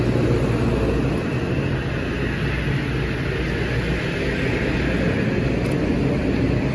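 Metro-North M8 electric multiple unit rolling past close by: a steady, loud rumble of wheels on rail, with a faint whine near the start and again near the end.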